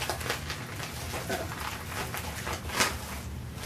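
Rustles and small clicks of packaging being handled on a table, irregular, with the loudest rustle about two and a half seconds in, over a low steady room hum.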